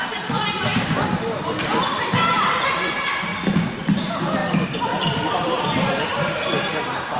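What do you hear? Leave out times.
Floorball game sounds echoing in a sports hall: plastic sticks clacking against the ball and floor, with players' shouts and calls.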